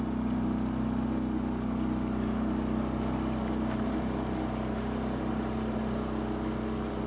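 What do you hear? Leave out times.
Small boat's outboard motor running steadily at low cruising speed as the boat moves along.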